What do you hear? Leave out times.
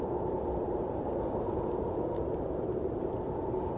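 Snowstorm wind ambience: a steady, low, muffled rushing with no gusts or breaks.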